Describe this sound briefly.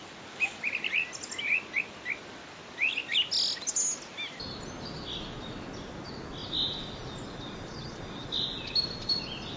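Birds calling in short, repeated chirps and quick trills over faint outdoor background noise.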